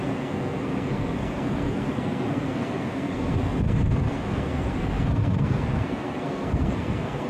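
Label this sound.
wind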